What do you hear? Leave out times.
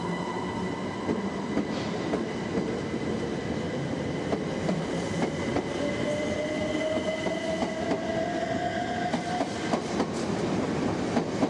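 Electric multiple-unit trains running along the platform.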